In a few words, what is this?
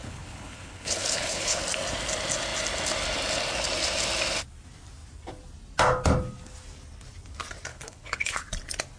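food preparation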